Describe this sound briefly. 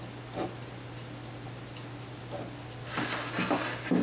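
Soldering iron being lifted off a 3D-printed part and set down.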